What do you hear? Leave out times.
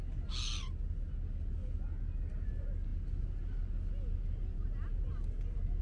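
Outdoor waterfront ambience.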